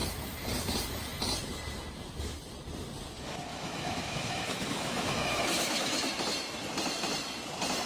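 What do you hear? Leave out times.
Freight train of container wagons passing at speed, its wheels clattering over the rail joints in a steady, quick rhythm over a continuous rumble.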